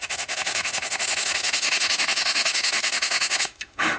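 150-grit sandpaper rubbed by hand in rapid back-and-forth strokes over the end of a hickory hammer handle where it pokes through the head's eye, smoothing off the rough wood. The rubbing stops a little after three and a half seconds in, with one more brief rub just after.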